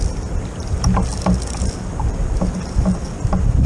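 Fish being handled in a rubber-mesh landing net on a fishing kayak: a scatter of small clicks and knocks, some with a short metallic ring, over a steady low rumble of water and wind against the hull.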